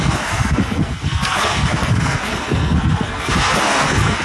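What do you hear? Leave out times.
Wind buffeting the microphone over small waves lapping at a pebbly lakeshore.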